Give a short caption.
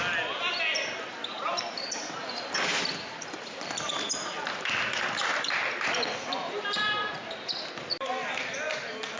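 Basketball being dribbled on a hardwood gym floor, with indistinct voices of players and spectators calling out across the gym.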